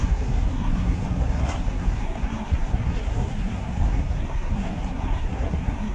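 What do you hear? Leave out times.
Renfe series 470 electric multiple unit running along the line, heard from on board.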